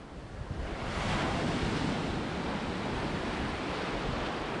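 Sea surf: a small wave breaking and washing in over rocks and shallow sand, the rush swelling about a second in and easing off near the end.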